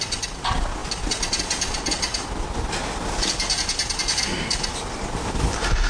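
Marker pen writing on a whiteboard, heard close up through a clip-on microphone. It squeaks and scratches in three runs of quick strokes.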